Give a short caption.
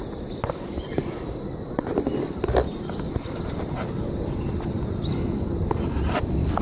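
Insects in the roadside vegetation singing steadily in high, even tones.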